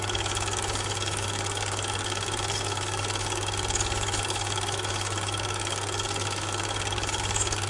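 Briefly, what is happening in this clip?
Steady running noise of a Super 8 film projector: a constant motor hum with a fine mechanical rattle that does not change from start to end. It is not the train, because the film itself is silent.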